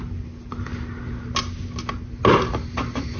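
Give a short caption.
Small plastic LEGO round tiles clicking and rattling.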